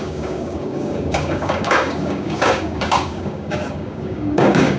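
Kitchen items being handled and set down during food preparation: a series of light knocks and clunks, the loudest near the end.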